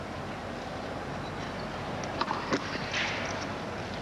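Tennis ball struck on a grass court: two sharp pops a fraction of a second apart, about two and a half seconds in, over a steady hiss of crowd and tape noise.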